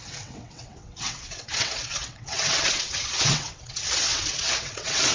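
Thin plastic bags of raw meat crinkling and rustling as they are lifted and handled, in uneven spurts, with a soft thud about three and a half seconds in.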